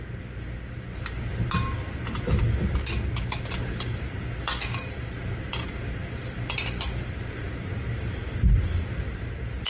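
A metal spoon stirring a soy-sauce mixture in a glass bowl, clinking and tapping irregularly against the glass, with a sharper clink near the end and a soft low thump just before it.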